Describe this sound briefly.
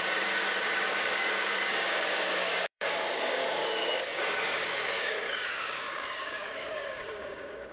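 Abrasive chop saw cutting through a Damascus steel knife blade, its pitch falling as it winds down.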